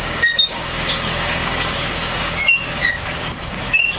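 Steady low engine hum from the vehicle of a wagon tour, running while the wagon waits. A few short high chirps are scattered over it.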